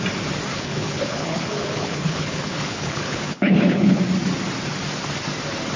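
Hissy live concert tape between songs: steady noise with a faint crowd murmur. About three and a half seconds in, the sound cuts out abruptly for a moment, then comes back louder.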